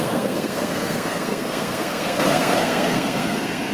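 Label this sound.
ocean waves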